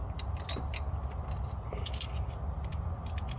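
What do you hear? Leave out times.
Metal parts of a power steering pulley puller clinking and clicking lightly as they are handled and fitted onto the pump pulley: a scattering of small clicks over a steady low rumble.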